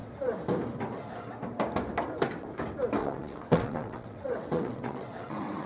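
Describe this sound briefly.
Commotion of a police raid.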